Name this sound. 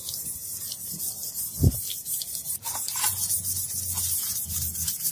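brush scrubbing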